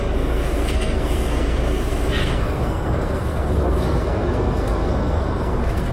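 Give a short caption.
Steady low engine and road rumble inside a moving city bus.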